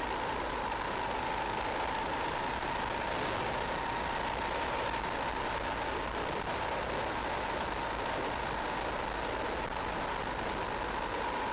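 Armstrong MT500 military motorcycle's single-cylinder four-stroke Rotax engine running steadily under way, loud and even throughout, with a steady high tone running through it.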